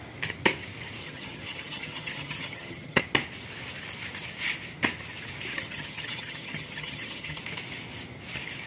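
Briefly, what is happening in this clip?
Flour being sifted by hand through a plastic colander into a metal basin.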